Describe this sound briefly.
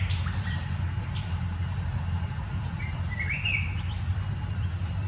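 Small birds chirping, with short rising calls scattered throughout, over a steady low rumble and a faint thin high tone.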